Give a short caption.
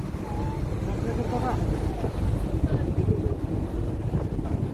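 Passenger boat under way: a steady low engine hum with wind and water noise, and passengers' voices scattered in the background.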